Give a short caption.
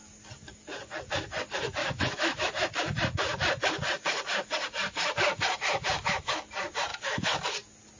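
Hand saw cutting through the rest of a wooden fence post.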